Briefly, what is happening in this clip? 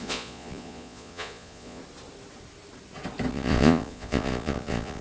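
Freshly sharpened Stanley Bailey wood chisel paring a wooden board by hand, each push scraping off a thin curled shaving.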